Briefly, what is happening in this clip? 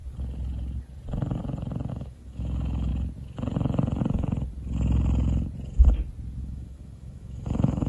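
F2 Savannah cat purring loudly in his sleep.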